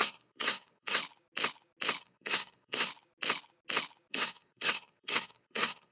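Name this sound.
potato chip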